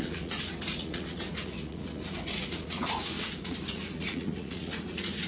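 Poodle puppies and an adult poodle scuffling on a vinyl tile floor: a rapid, irregular pattering and scratching of claws.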